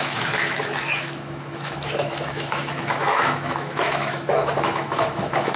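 Handling noise as the accessories and packaging are moved on a table: scattered light clicks and knocks of small plastic parts with paper rustling, the sharpest click about three seconds in, over a low steady hum.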